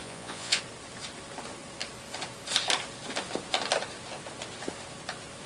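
Ferret scratching itself and rolling on a rug: faint, irregular scratchy scuffles and light clicks of claws and fur, coming in uneven bursts.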